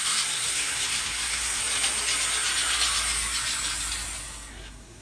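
OO gauge model shunter locomotive running on the track: its small electric motor whirs with a high steady whine over a faint rapid ticking of wheels and gears. The sound dies away about four and a half seconds in as the controller is turned down and the locomotive stops.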